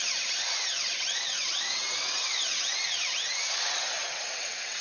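Electric drill spinning an 80-grit flex hone inside a cast-iron exhaust manifold runner: an abrasive grinding hiss under a motor whine that rises and falls over and over. It eases off near the end.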